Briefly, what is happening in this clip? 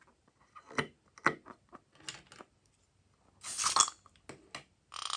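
A slime-filled rubber balloon squeezed and rubbed in the hands, giving scattered squishes, squeaks and taps.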